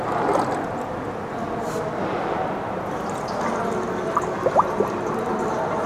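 Water being poured into the top opening of a calcium carbide acetylene generator's metal tank, splashing and trickling steadily. A few short squeaks come about four to four and a half seconds in.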